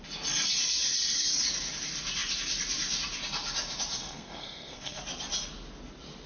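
Manual toothbrush scrubbing teeth: a soft, quick bristly scrubbing, most vigorous for the first second or so, then lighter strokes that trail off about five seconds in.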